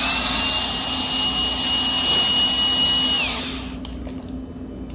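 Power drill running steadily with a high whine for about three and a half seconds, then winding down.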